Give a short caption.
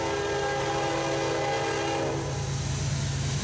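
Diesel freight locomotive air horn sounding a series of blasts.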